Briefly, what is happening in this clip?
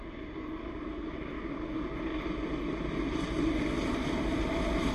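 The Royal Scot, a three-cylinder 4-6-0 steam locomotive, approaching and passing at speed with a train of coaches.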